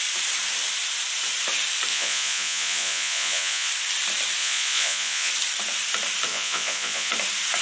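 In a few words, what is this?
frying meat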